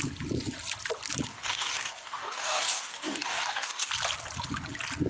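Water splashing and trickling around a small wooden boat, with irregular knocks and bumps from someone moving in the hull.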